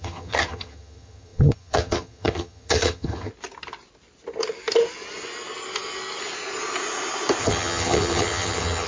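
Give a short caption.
Small plastic toy pieces being handled and set down: scattered clicks and taps.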